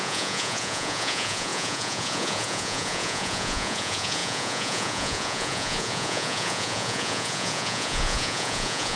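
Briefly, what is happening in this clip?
Continuous rain, an even hiss of falling drops.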